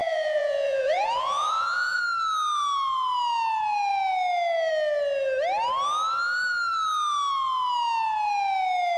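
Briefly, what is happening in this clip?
A loud siren wailing in a steady cycle. Each cycle rises quickly in pitch.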